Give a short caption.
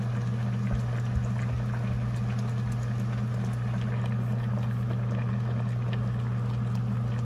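Pot of bean sprout kimchi soup boiling, with faint bubbling and crackling over a loud, steady low hum.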